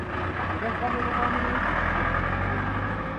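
Outdoor background noise with the steady low hum of a vehicle engine running and faint voices, fading out near the end.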